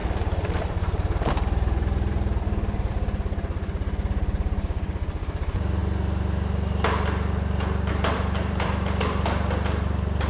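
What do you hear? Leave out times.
Propane forklift engine idling steadily.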